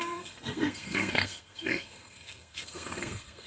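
Young pigs grunting in a pen: a run of short, irregular calls.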